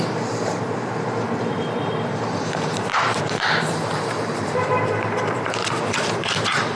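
Light handling clicks over a steady room hum. A wristwatch with a metal mesh strap is set down on a desk pad with a couple of sharp clicks about three seconds in. A small flashlight is then picked up, giving a run of quick clicks and taps near the end.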